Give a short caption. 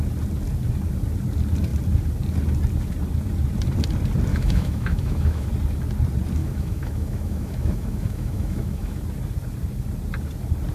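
Car driving on a rough gravel road, heard from inside the cabin: a steady low rumble of tyres and engine with a few faint clicks.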